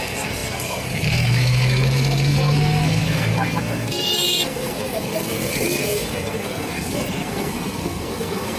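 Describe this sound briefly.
Busy market-street traffic: motorcycles, tricycle taxis and cars running past, with background voices.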